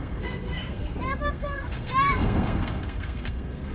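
Stray cat meowing at a person about five times in quick succession, short calls that rise and fall in pitch, the last and loudest about two seconds in: begging for food or attention.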